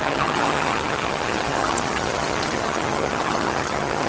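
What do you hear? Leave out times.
Sea water washing steadily over and among the rock ledges of a rocky shoreline, a continuous wash of surf without distinct breaks.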